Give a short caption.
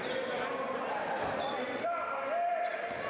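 Basketball bouncing repeatedly on a hardwood gym floor during play, with people talking in the background. The large gymnasium makes it echo.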